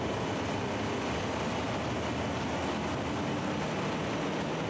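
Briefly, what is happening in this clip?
Dirt late model race car V8 engines running loud and steady.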